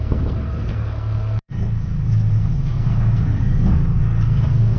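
Boat's outboard motor running steadily, a low even hum with water and wind noise over it. The sound cuts out for a split second about one and a half seconds in, then returns a little louder.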